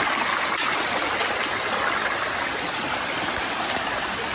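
Jungle stream running over its bed, a steady rush of water, with two short sharp sounds near the start, the louder one about a second in.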